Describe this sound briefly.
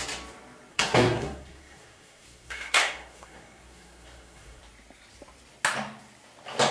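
Water running in a small tiled bathroom, in stretches of steady rushing, broken by several sharp knocks and bumps.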